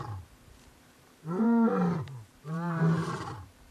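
Male lion roaring: three long, low calls of about a second each. The first trails off just after the start, and the other two follow close together from about one and a half seconds in.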